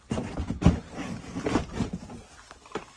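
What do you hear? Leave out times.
Footsteps picking across a floor strewn with trash: irregular crunches, rustles and knocks underfoot.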